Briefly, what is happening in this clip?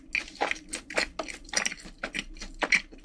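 Close-miked chewing of a fried cheese ball, a fried coating around chewy rice cake and cream cheese: a dense run of rapid crunching and chewing sounds.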